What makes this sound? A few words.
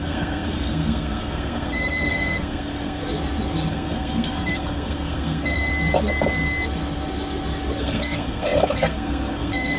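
multimeter beep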